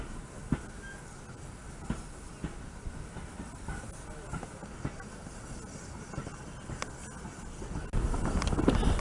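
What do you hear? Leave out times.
Steam-hauled heritage train's carriages running on the track, heard from an open carriage window.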